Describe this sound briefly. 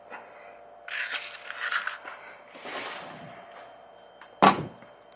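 Tabletop handling noises.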